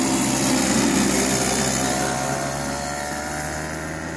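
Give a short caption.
Children's go-kart's small engine running at a fairly steady speed as the kart drives around.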